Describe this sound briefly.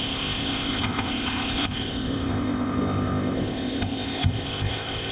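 Steady rushing roar of the stove and hot oil as chekkalu deep-fry in a kadai, with a low hum and a few sharp metal clicks from the utensils.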